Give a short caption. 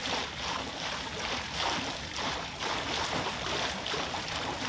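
Wooden overshot waterwheel turning under a stream of water: water pouring onto the paddles and splashing steadily into the pond below, a continuous bright rush of falling water.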